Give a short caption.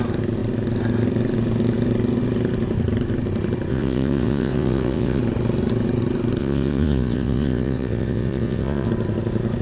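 Motorcycle engine running steadily at a constant cruising speed, heard while riding.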